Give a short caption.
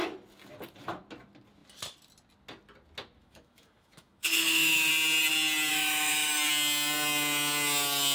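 An angle grinder with a cutoff wheel cutting through the steel inner fender of a car.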